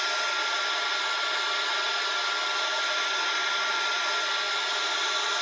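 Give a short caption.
Shop vac in blower mode forcing air through a dryer vent line and out of the outside vent opening: a steady, loud whine over rushing air that 'literally sounds like a jet engine'.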